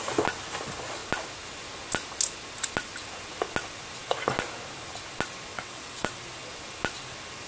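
Wheelock ET-1070 speaker-strobe's 15-candela xenon strobe clicking with each flash, about once every 0.8 seconds. A faint high whine rises after each click as the strobe recharges.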